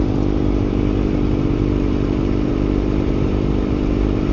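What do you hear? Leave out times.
Kawasaki ZX-25R SE's 250 cc inline-four engine idling steadily through an SC Project titanium exhaust.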